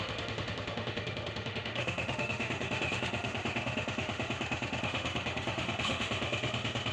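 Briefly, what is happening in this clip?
Two-wheel power tiller's single-cylinder diesel engine chugging steadily at a fast, even beat. It runs under load while the rotary tiller blades churn dry field soil.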